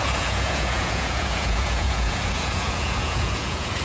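Heavy rain from a tropical storm band falling steadily. A low rumble swells to its loudest about two seconds in, then eases.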